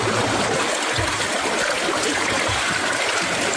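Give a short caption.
Water flowing steadily.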